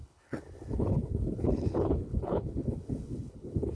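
Wind buffeting the microphone: an irregular low rumble that starts under a second in and keeps on.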